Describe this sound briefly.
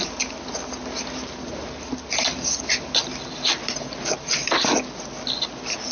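Wooden knitting needles clicking and yarn rustling as stitches are worked along a row: a scatter of faint, soft ticks.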